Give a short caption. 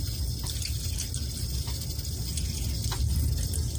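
Water running from the tap of a fold-out train-compartment washbasin as hands are washed under it, splashing into the basin.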